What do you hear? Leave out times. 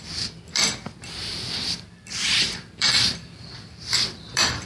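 Hands folding and smoothing cotton fabric flat: a series of short brushing, rustling swishes of cloth.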